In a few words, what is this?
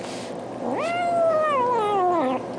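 cat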